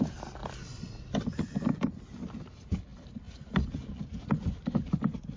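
A hand screwdriver driving the door-panel screw inside the pull-handle pocket of a car door, heard as a run of irregular clicks and light knocks, some in quick clusters.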